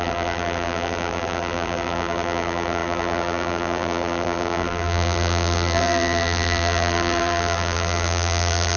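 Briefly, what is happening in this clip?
Tormach PCNC 1100 mill spindle running a 1/4-inch four-flute carbide end mill through a steel part: a steady machine hum with several cutting tones that switch on and off as the tool moves through the cut.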